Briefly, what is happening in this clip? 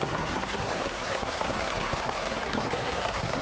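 Muddy flash-flood water laden with rocks and debris rushing in a steady, loud torrent down a drainage channel and over a road.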